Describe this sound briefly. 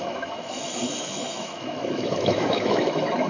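Scuba regulator breathing underwater: a short hiss on each inhale.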